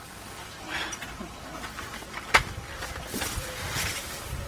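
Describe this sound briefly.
Compost being dumped out of plastic buckets onto a pile: rustling, pouring soil with scattered knocks of the bucket.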